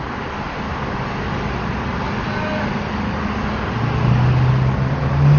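City street traffic noise, with a vehicle's low engine drone coming in about three and a half seconds in and growing louder, edging slightly up in pitch.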